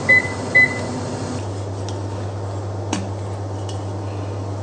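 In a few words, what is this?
cooktop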